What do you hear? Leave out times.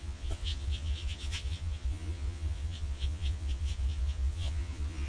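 Water brush tip scratching and tapping on watercolour cardstock in two quick clusters of short strokes, with a few scattered ticks later, over a steady low hum.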